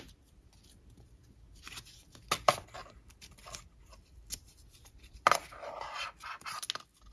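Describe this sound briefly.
Hands handling a woven nylon Apple Watch Sport Loop band: scattered sharp clicks and scratches.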